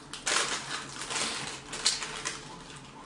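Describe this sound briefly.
Paper food wrapper crinkling and rustling as it is handled, in several irregular crackles.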